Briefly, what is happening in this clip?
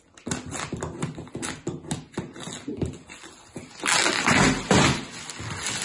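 Clear plastic wrap crinkling and crackling as it is pulled off a large cardboard vacuum cleaner box, with sharp clicks and rustles.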